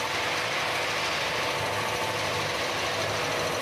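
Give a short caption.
Rebar threading machine running.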